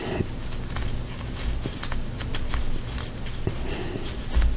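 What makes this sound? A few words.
pliers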